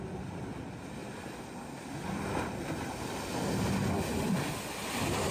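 Taiga Orca electric jet ski carving close by: rushing jet wash and spray hitting the water, with wind on the microphone. It swells louder about three and a half seconds in and again near the end as the craft turns near.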